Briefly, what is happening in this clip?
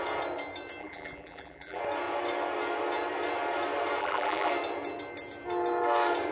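Amtrak Genesis diesel locomotive sounding its multi-note horn for a grade crossing: two long blasts, a short one and a long one, with the horn's pitch dropping as the engine passes.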